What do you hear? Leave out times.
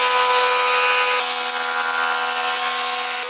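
A band saw cutting through a thick wooden board.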